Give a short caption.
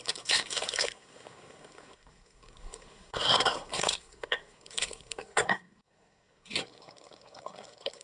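Chicken stock poured from a ladle into a hot enamelled pot of fried curry paste.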